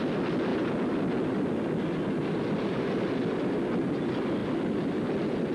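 NER Class Q6 0-8-0 steam locomotive with a train of loaded coal wagons running downhill past the lineside, a steady rumble of wheels and wagons that fades a little near the end.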